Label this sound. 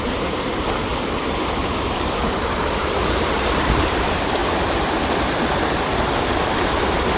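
spillway water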